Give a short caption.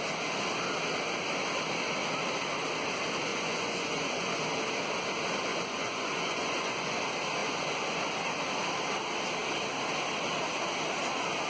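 Steady rush of water spraying and splashing from an indoor water park's play structure and splash-pad fountains.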